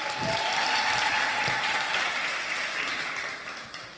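An audience applauding, building up in the first second and dying away near the end.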